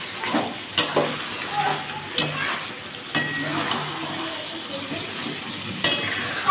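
A spatula stirring chicken and potato pieces frying in oil in a metal kadai, with a low sizzle throughout. The spatula knocks against the pan about five times, irregularly.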